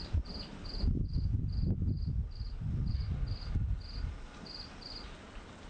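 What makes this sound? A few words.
cricket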